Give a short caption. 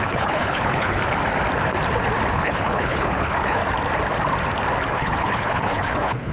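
Shallow stream flowing over rocks: a steady rush and babble of water with faint small splashes.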